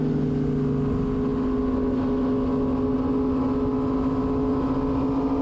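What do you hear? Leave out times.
Yamaha MT-09 three-cylinder engine at a steady cruise, heard from the rider's seat through a LeoVince aftermarket exhaust, over wind rush. The pitch eases down slightly.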